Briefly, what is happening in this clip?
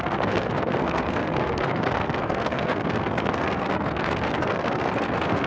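Steady wind rushing over the microphone of a camera mounted on an open-top Smart Roadster driving at road speed, with the car's driving noise mixed in.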